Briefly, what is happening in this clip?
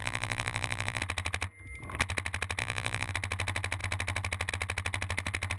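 Paintball markers firing. Scattered pops come first.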